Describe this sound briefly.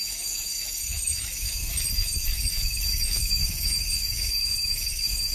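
Spinning reel being cranked against a hooked, hard-pulling fish: a run of mechanical reel noise.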